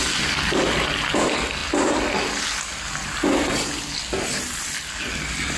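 Sliced papaya sizzling in pork fat in an iron wok while a wooden spatula stir-fries it, scraping and tossing with a stroke every half second or so. The sizzling grows quieter near the end.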